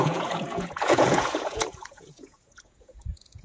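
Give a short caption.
Hooked pike thrashing at the surface beside a boat.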